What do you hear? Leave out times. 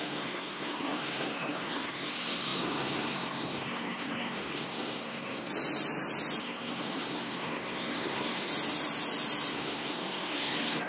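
Shaft-straightening machinery running in a rolling mill: a steady, loud hiss with a faint low hum underneath.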